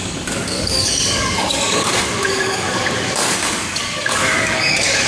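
Badminton play: sports shoes squeaking on the court floor and a few sharp racket hits on a shuttlecock, with voices in the background.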